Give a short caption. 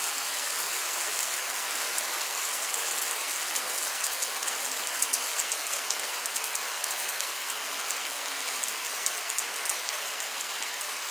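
Heavy rain falling on wet asphalt pavement, a steady hiss of drops splashing on the puddled surface.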